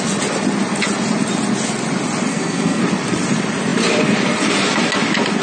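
A steady low background rumble, with a few light metallic clicks as a socket wrench is fitted onto a motorbike's oil drain bolt: one about half a second in and a quick cluster near the end.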